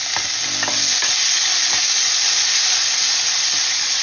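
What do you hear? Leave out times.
Tomato sauce sizzling in a hot pan of fried onion and spice masala, stirred with a wooden spoon that now and then taps and scrapes the pan.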